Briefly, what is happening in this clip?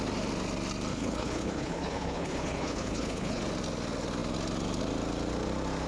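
Small gasoline engine of a wing mower (a self-propelled paddy-levee grass mower) running steadily, its pitch wavering up and down.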